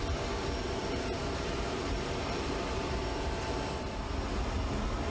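Steady jet aircraft engine noise: a constant rush with a faint thin whine that fades out about four seconds in.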